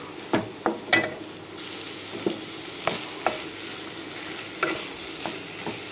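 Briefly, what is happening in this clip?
Cauliflower florets being stir-fried in a nonstick pan: a steady sizzle, with sharp scrapes and knocks of the stirring utensil against the pan.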